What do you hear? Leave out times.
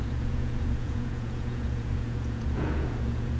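A steady low electrical hum under the recording.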